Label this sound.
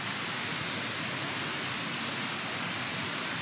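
stream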